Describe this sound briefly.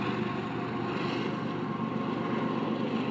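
Union Pacific diesel freight locomotives running past with a steady engine drone as their intermodal train rolls along the rails.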